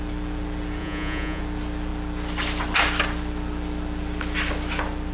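Steady electrical hum in a small room, with a few short rustles and one sharp click about three seconds in, like handling at a lectern.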